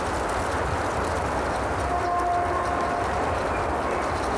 Morasko, forest path - shrivelled leaves
recorder pointed towards small forest, close to a bunch of dried leaves, lots of bird and insect activity in the forest due to very mild weather.